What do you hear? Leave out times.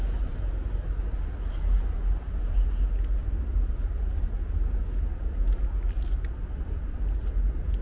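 Wind buffeting the microphone: a loud, unsteady low rumble that carries on without a break.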